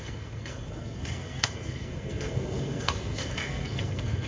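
Badminton rackets striking a shuttlecock in a rally: sharp, separate pings roughly once a second. A low rumble of road traffic builds underneath from about halfway through.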